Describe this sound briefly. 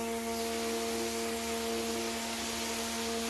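Electric pressure washer starting up as the trigger is squeezed.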